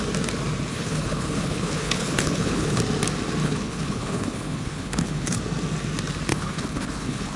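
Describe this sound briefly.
N-gauge model diesel railcar set running past on TOMIX sectional track.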